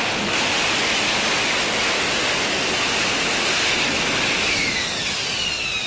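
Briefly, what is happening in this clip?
Military jet engines in three back-to-back clips.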